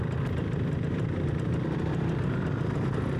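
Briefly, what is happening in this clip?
Motorcycle engine running steadily.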